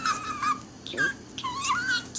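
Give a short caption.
Budgerigar chattering.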